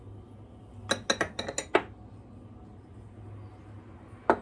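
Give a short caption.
A kitchen utensil clinking against a mixing bowl while ingredients are combined.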